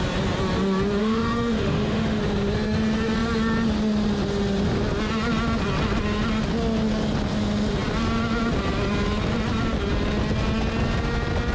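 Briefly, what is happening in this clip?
125cc two-stroke KZ shifter kart engine at racing speed, heard from the driver's seat, its pitch repeatedly climbing and dropping as the kart accelerates and slows through the corners.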